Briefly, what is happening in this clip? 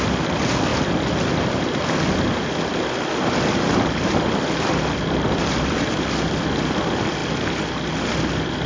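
Wind and water noise over a motorboat engine running steadily.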